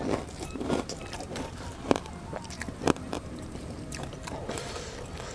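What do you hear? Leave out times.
Eating sounds: irregular clicks, knocks and rustles of food being handled and chewed.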